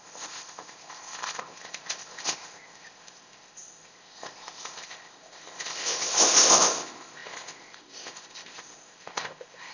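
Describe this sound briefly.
Large cardboard carton being handled: scattered rustles and knocks of the cardboard.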